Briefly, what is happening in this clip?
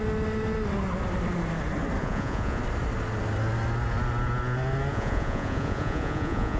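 Junior Rotax kart's 125cc single-cylinder two-stroke engine at racing revs.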